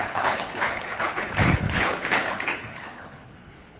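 Congregation applauding, the clapping dying away about three seconds in.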